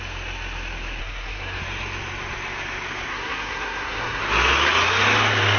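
Mitsubishi Fuso tow truck's diesel engine idling steadily, then stepping up to a higher, louder engine speed about four seconds in, with a rushing noise over it.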